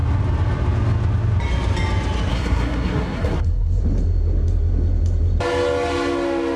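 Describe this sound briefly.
Diesel freight locomotive air horns sounding chords.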